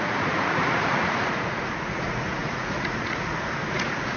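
Steady rush of a fast-flowing stream running over rocks, with a few faint clicks near the end.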